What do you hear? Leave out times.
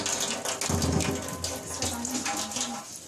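Tap water running and splashing into a stainless steel sink, with scattered clinks of a steel utensil being rinsed.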